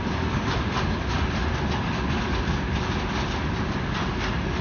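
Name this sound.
freight train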